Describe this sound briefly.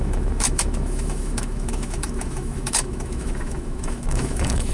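Steady low rumble of a moving vehicle, heard from inside.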